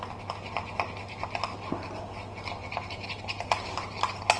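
Melted butter and flour being stirred together in a small cup with a utensil: a run of small irregular clicks and scrapes against the cup, several a second, a little louder near the end.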